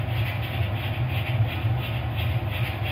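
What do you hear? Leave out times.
Low steady hum with faint hiss: room tone.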